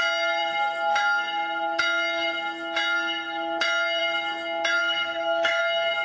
One bell is ringing by itself.
bells, cathedral, church, dong, ringing